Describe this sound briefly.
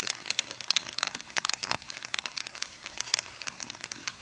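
Rain falling on an inflatable boat and the water around it: a dense, irregular run of sharp drop hits close by.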